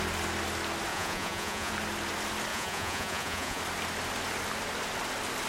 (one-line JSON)
{"title": "硫磺谷遊憩區, Beitou District, Taipei City - Stream", "date": "2012-11-09 05:55:00", "latitude": "25.14", "longitude": "121.52", "altitude": "146", "timezone": "Asia/Taipei"}